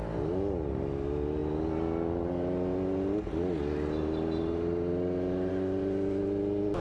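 Kawasaki ZX-4RR's 399 cc inline-four engine heard from the rider's seat: a few quick throttle blips while pulling out, then revs climbing steadily under acceleration, with a brief dip about three and a half seconds in at a gear change.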